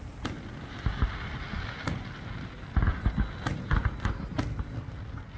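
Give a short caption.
Fireworks display.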